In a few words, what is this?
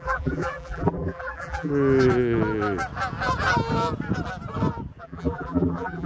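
goose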